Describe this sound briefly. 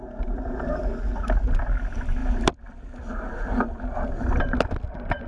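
Rush of water and spray along the hull of an RS800 skiff sailing fast, with wind buffeting the boat-mounted camera's microphone.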